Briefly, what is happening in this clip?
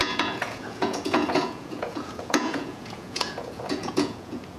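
Irregular metallic clinks and clicks of steel tie wire and hand tools (a wire-clamp tool and pliers) knocking and scraping against a steel frame as a wire clamp is finished off, some clinks ringing briefly.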